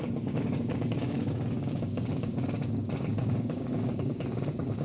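Drag bike's engine running loudly and steadily at the start line.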